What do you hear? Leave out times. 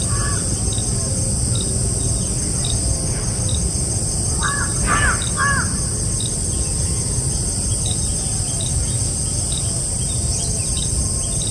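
Outdoor ambience of a steady high insect buzz, with scattered short bird chirps.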